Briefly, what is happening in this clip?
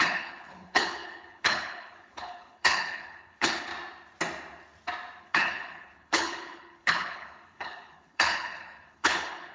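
Wing Chun wooden dummy being struck on its wooden arms and trunk by hands and forearms.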